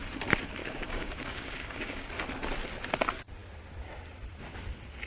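Mountain bike rolling over a rocky dirt track, picked up by a camera mounted on the rider or bike: tyre crunch on loose stones with a rattle of sharp clicks and knocks. Just under three and a half seconds in, it cuts off suddenly to a quieter outdoor background with a low rumble as a cyclist rides past.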